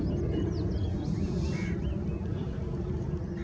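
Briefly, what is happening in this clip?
Distant low rumble of a Boeing 777's jet engines as it climbs away after takeoff.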